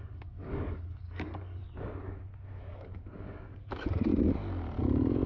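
About three and a half seconds in, a Beta Xtrainer 300 two-stroke dirt bike engine starts suddenly and is blipped. Before it starts there are softer sounds that come in a regular beat about every half second.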